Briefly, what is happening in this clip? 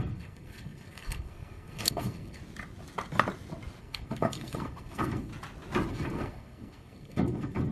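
Scattered light taps and clicks of a tape measure, pen and steel square handled on a pallet board.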